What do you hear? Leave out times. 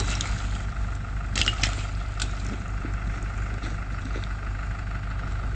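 Wind rumbling steadily on the microphone, with scattered small splashes and clicks as a person wades through icy, slushy lake water.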